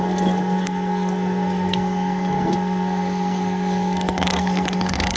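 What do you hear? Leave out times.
Steady hum of an egg incubator's fan, with faint high peeps from newly hatched Chinese painted quail chicks.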